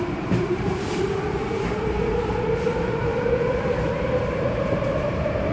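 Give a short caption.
MTR Ma On Shan Line C-Train heard from inside the carriage as it accelerates away from a station: the traction motors' whine rises steadily in pitch, with a few sharp clacks from the wheels on the track.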